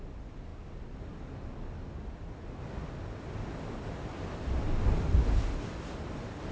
Las Puntas, Santa Cruz de Tenerife, España - Bufadero de Las Puntas
This recording was made in a place called Las Puntas, just in the entrance of the smallest hostel in the world. There we can find a “bufadero”. Is a hole in the volcanic ground throw which the wind, pushed by the waves of the ocean, blows.
Santa Cruz de Tenerife, Spain, 20 August 2012, 17:30